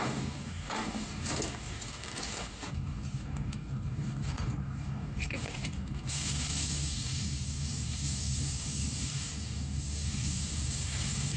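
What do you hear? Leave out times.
Venison bacon sizzling steadily in a frying pan.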